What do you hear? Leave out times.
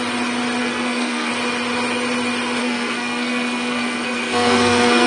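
Geepas electric blender motor running with a steady whine.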